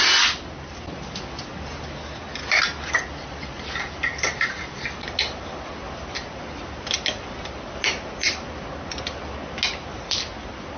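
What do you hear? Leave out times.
Scattered sharp metallic clicks and clinks as hydraulic lifters are worked out of the lifter bores of a 4.8-litre LS V8 block and gathered together in a hand.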